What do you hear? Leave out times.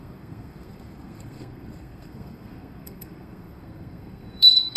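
Buzzer of a Bluetooth Low Energy alarm tag (Orb 50) sounding its alarm.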